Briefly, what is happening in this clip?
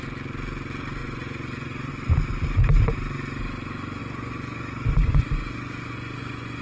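Honda FourTrax ATV's single-cylinder engine running at a steady pace on a gravel trail.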